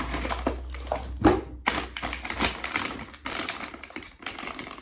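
A mailed package being opened by hand: quick, irregular crackling and tearing of paper and plastic wrapping, in many small clicks.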